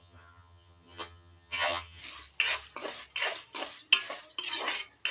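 A spoon stirring toor dal as it roasts in oil in a metal kadai, scraping the pan in short quick strokes, about three a second, starting a little over a second in.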